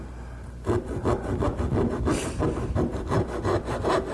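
Dovetail saw cutting into the edge of a wooden board with quick, short back-and-forth strokes, about five a second, starting about a second in. These are relief cuts at a hinge mortise layout line, made so the router bit won't chip out the edge.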